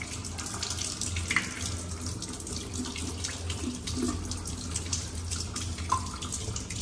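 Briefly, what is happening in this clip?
Kitchen faucet running steadily into a stainless steel sink, the stream splashing over hands rubbing a monkey's foot held under it.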